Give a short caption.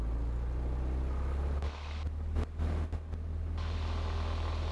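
Cessna 172's piston engine and propeller droning steadily in the cabin as the plane rolls down the runway.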